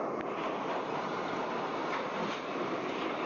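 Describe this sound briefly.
Budd-built R32 subway car running at speed through a tunnel: a loud, steady rumble of wheels on rail with scattered clicks over rail joints.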